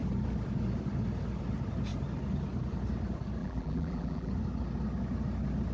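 Boat engine running steadily at low cruising speed while the boat is underway: a low, even drone with a wash of water noise from the hull and wake.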